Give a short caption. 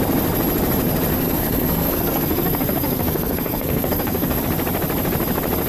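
Radio-controlled model helicopter in flight, heard through its onboard camera: steady rotor and motor noise with a thin, high electric whine above it, swelling a little now and then.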